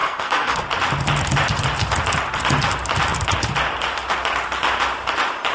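Computer keyboard typing: a quick, irregular run of key clicks.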